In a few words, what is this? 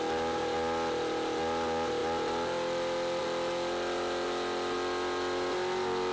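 car engine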